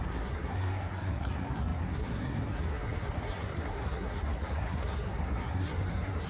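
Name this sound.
birds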